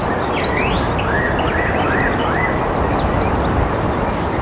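A songbird gives a short run of about five repeated rising-and-falling notes over a steady background hiss in the woods.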